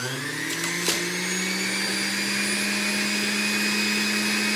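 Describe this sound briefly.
Centrifugal juicer motor running with a loud whine as celery stalks are pushed down the feed chute.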